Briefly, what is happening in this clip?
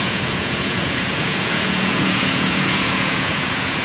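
Heavy rain falling with wind, a steady hiss with no break.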